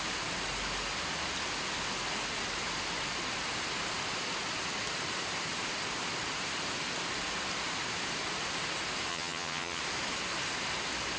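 Fast-flowing stream rushing over rocks and stones: a steady, even rush of water.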